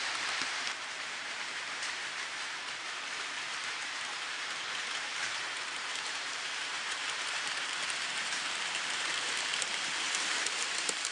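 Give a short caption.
Model freight train rolling along the layout track: a steady rattling hiss of small metal wheels running over the rails and joints as locomotives and cars pass.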